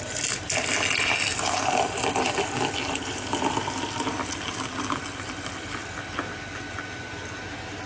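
Hot water poured from an electric kettle into a glass jar of chopped aspen bark: a thin stream splashing and filling the jar. It is faint and fades gradually through the second half.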